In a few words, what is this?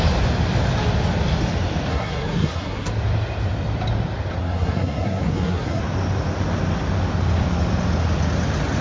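road traffic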